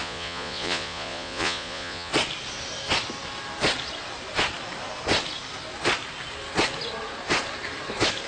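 Open-palm strikes in iron-palm style, a sharp slap coming down on the concrete slab and the green objects on it about every three-quarters of a second, twelve times in an even rhythm, over steady outdoor background noise.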